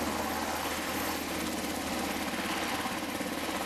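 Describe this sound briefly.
Sikorsky UH-60M Black Hawk helicopters running on the ground as they taxi, their main rotors turning: a steady mechanical beat from the rotors over the sound of the twin turboshaft engines.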